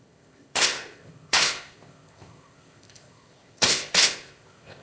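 10 m air pistols firing on the range: four sharp pops from different shooters, each with a short echo. Two come about a second apart early on, then two in quick succession near the end.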